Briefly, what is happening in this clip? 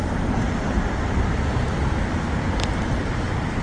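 Steady city street traffic.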